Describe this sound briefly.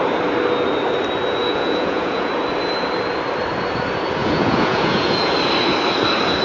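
Airbus A330-202 airliner on final approach with gear down, its twin turbofan engines a steady rush with a high whine.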